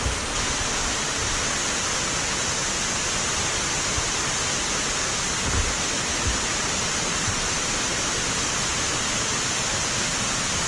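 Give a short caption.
Cave stream in flood pouring down the entrance series.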